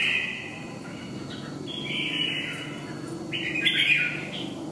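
Caged red-whiskered bulbul singing in short, loud warbled phrases: one ends just after the start, another comes about two seconds in, and a third about three and a half seconds in. A steady low hum runs underneath.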